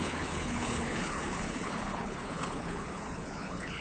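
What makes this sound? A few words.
songbird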